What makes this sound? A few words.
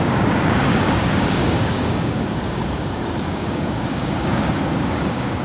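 ocean waves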